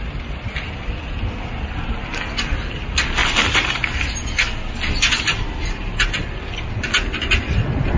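A steady low rumble with irregular light clicks and rattles that start about two seconds in and grow busier toward the end.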